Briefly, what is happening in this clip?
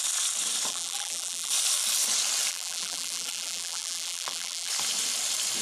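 Hot oil sizzling steadily around fried onions and freshly added tomato paste in a metal pot, as a wooden spatula stirs and scrapes through it. The spatula knocks lightly against the pot a few times.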